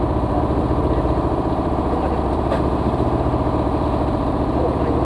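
Engine on a bagang lift-net fishing boat running steadily at an even speed.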